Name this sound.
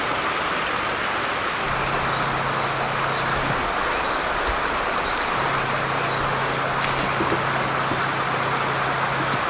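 insect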